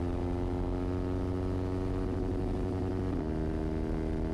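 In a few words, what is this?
motorcycle exhaust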